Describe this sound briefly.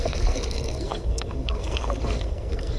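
Ultralight spinning reel and rod being worked while a hooked largemouth bass is reeled in: scattered light clicks and scrapes, with water sloshing.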